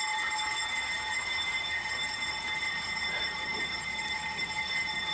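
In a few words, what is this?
train whistle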